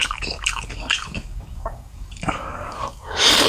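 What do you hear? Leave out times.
Close-miked eating sounds: a person biting and chewing a meal of boiled pork slices (suyuk), a dense run of wet clicks and crunches.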